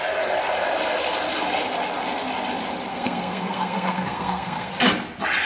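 Water squirting from a syringe-style Holi pichkari into a plastic mug as its plunger is pushed down: a steady hissing pour for almost five seconds, then two short spurts as the barrel empties.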